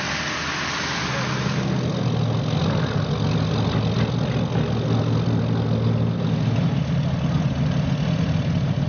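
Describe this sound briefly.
A bridge bay splashing into the water as a wide rushing wash of noise.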